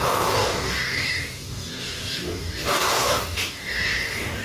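A man breathing hard through his mouth to cool the burn of a very hot chili chip: two strong breaths, about a second in and about three seconds in, with fainter breaths between.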